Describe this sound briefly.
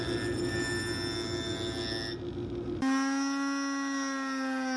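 Shoe-repair machinery running: a steady motor hum and whine with grinding hiss as a boot's leather sole is worked against a finishing machine.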